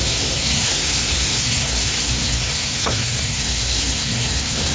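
Garlic and Cuban oregano frying in a hot pan with the fajita vegetables: a steady sizzle.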